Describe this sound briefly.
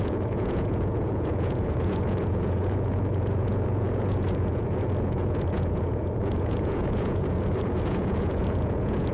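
Motorcycle engine running steadily under way close to the microphone, with wind buffeting the microphone and scattered knocks from riding over a rough gravel road.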